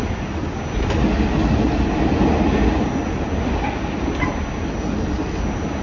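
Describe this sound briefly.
R46 subway train running along the track with a steady rumble of wheels on rail.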